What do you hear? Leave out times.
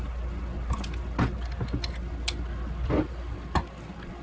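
Hand crimper squeezing a yellow insulated wire terminal.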